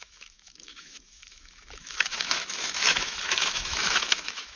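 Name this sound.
dry leaves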